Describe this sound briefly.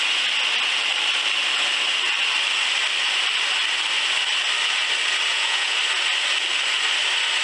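Homemade bandsaw sawmill sawing lengthwise through a log: a steady, unbroken sawing noise from the blade cutting wood, with the mill's small engine running under it.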